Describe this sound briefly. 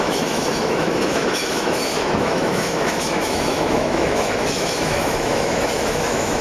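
Ride noise inside a moving Hershey electric railway carriage.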